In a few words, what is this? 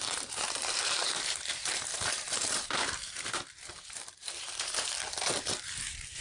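shrink wrap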